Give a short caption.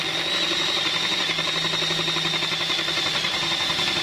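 Power drill boring through plywood with a large Forstner bit: a steady motor whine over the rasp of the cutting.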